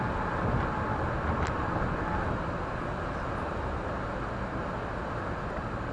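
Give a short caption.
Steady road and engine noise of a car driving, heard from inside the cabin through a windshield-mounted dashcam's microphone.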